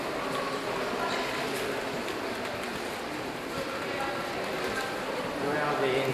last day of the exhibitions in the old building of the national museum before 5 years of closing due to the general reconstruction